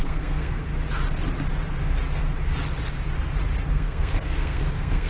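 Knife blade scoring the scaled skin of a whole raw sea bream: a series of short, scratchy cuts and scrapes at irregular intervals, over a steady low hum.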